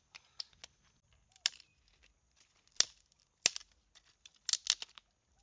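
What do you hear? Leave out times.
Dry sticks being snapped and broken by hand, sharp cracks at irregular intervals.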